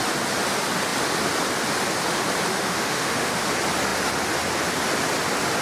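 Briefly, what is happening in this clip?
Small waterfall and cascade rushing over rocks into a pool: a loud, steady rush of water.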